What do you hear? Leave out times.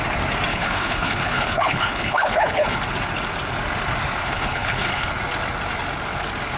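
Farm tractor running steadily as it pulls a potato digger through the soil.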